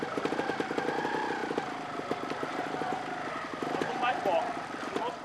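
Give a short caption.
Two-stroke Gas Gas trials motorcycle blipping its throttle in several short revs as it clambers over rocks, over a steady murmur of spectators' voices.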